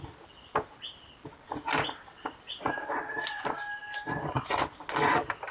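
A rooster crows faintly, one drawn-out call starting about two and a half seconds in, among light clicks and knocks from hands working on the opened TV's parts.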